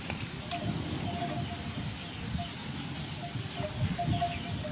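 Outdoor ambience with an animal calling in short, repeated notes at one steady pitch, over a low rumbling background.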